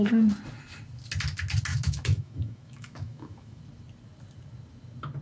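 Typing on a computer keyboard: a quick run of keystrokes about a second in, then a few scattered single key presses.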